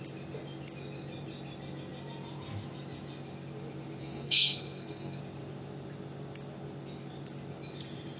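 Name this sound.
lovebird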